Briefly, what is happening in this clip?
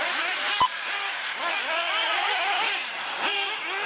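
Several 1/8-scale nitro RC buggies racing, their small engines buzzing at a high pitch and revving up and down, with many engines overlapping.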